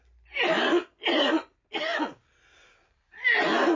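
A man coughing hard into his fist from a hit of cannabis smoke: three coughs in quick succession about a second in, then another near the end.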